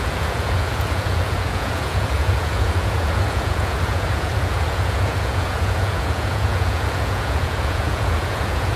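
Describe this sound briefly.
Steady rush of water flowing over the stones of a shallow river, with a steady low rumble underneath.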